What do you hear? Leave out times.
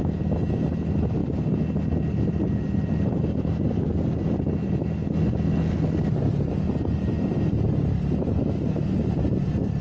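Steady wind rush on the microphone over a TVS NTorq 125 scooter's single-cylinder engine running at an even cruising speed.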